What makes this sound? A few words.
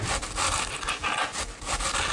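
frying sausage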